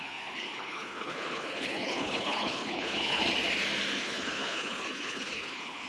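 A car passing close on a wet road: tyre hiss and spray swell to a peak about three seconds in, then fade as it drives away.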